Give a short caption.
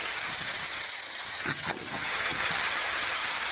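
Dragon DSO DR-500 78-shot firework cake firing.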